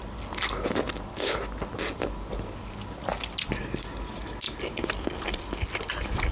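Close-miked eating: a mouthful of spicy instant noodles being chewed, with many short, irregular wet mouth clicks and smacks.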